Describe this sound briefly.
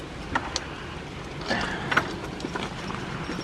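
Metal chain leash clinking in scattered short clicks as it is fastened around a log and to a dog's harness.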